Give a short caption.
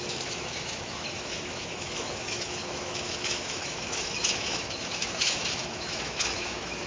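Horse-drawn carriage passing close.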